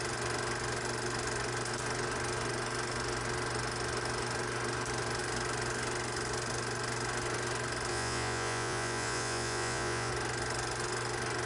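Film projector running: a steady, unchanging mechanical hum.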